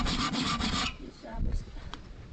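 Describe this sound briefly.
Abrasive rubbing made of many rapid strokes, like sanding or rasping.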